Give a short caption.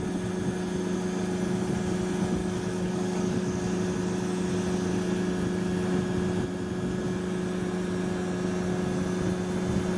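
ASAP Beaver SS ultralight aircraft's engine and propeller running steadily at a constant speed, heard close up on board.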